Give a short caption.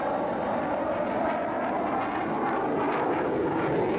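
Mitsubishi F-15J Eagle fighter's twin turbofan engines as it flies a banking display turn overhead.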